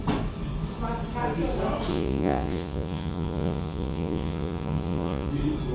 graz iv. - gasthaus k. gartner
gasthaus k. gartner
26 November 2009, ~20:00